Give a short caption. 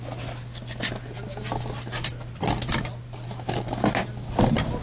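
Plastic DVD cases being handled and shuffled, with soft rustling and a few sharp clacks.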